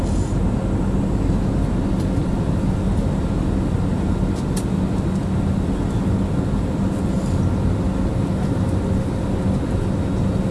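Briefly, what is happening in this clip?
Steady cabin noise of a jet airliner in cruise flight, heard from a window seat over the wing: a constant rush of engine and airflow noise with a low steady hum.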